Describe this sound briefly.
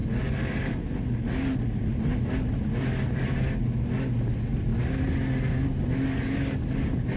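Ford Ranger pickup's engine heard from inside the cab while driving on a dirt road.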